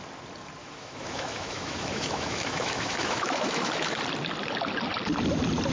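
Underwater sound recorded beneath a floating sargassum mat: a crackling hiss of many small clicks builds up after about a second. About five seconds in comes a louder low rush of a scuba diver's exhaled regulator bubbles.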